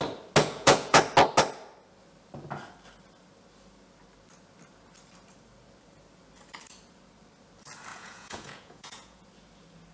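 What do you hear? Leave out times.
Hand work on small parts at a desk.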